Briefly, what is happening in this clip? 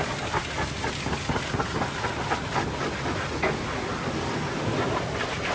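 High-pressure washer jet spraying the steel underframe and wheels of a cargo truck trailer.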